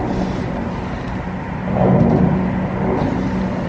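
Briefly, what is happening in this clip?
Distant city traffic, a steady rumble under a constant low hum.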